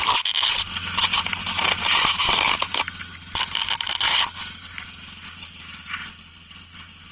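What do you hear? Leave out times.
Yamaha snowmobile engine idling while snow is scraped and kicked away from the stuck sled.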